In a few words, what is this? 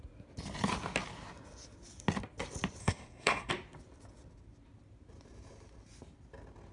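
marker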